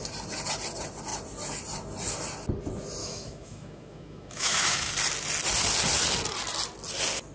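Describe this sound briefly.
A hand rubbing oil over a metal pizza pan, a soft swishing.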